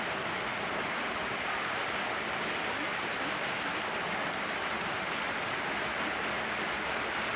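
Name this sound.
waterfall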